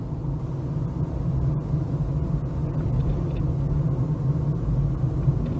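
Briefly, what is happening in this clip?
A car's engine and road noise heard from inside the cabin while driving: a steady low rumble, with a few short knocks or bumps along the way.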